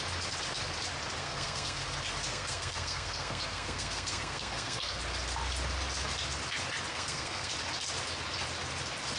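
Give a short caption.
Steady heavy rainfall, with many individual drops striking sharply throughout.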